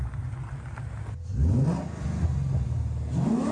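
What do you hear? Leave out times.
Ford Gen 1 Coyote 5.0 V8 in a 1989 Fox-body Mustang, running through long-tube headers and accelerating hard, revving up again and again in about seven rising sweeps over a deep rumble.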